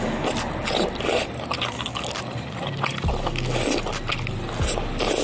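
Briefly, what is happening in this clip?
A person chewing and crunching raw cucumber and chili-sauced chicken offal, with many short, irregular crunches.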